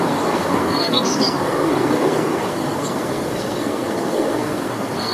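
A few short, thin, high chirps from a small songbird: a quick cluster about half a second in, one rising, and a single note near the end. Steady low background noise runs underneath.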